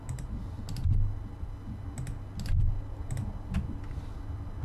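Computer keyboard keys and mouse buttons clicking irregularly, about eight sharp clicks, with two louder dull knocks about a second in and just before three seconds.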